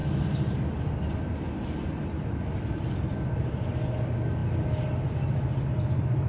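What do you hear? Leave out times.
Small birds chirping.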